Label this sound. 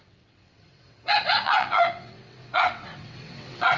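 dog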